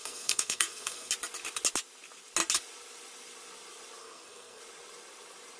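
Metal spatula scraping and clinking against an aluminium wok while stirring frying onion and tomato, a quick run of sharp clicks for about two seconds, then a brief cluster of knocks as the spatula is set down in the pan. After that only a faint steady hiss remains.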